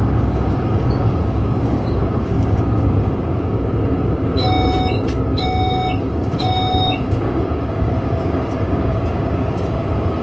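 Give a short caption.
Double-deck S-Bahn push-pull train (Re 450 locomotive with control car) running through a tunnel, heard from the driver's cab: a steady low rumble of wheels and running gear.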